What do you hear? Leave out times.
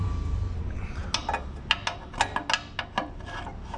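Metal pry bar clinking and knocking against the exhaust hangers as the rubber hanger isolators are pried off.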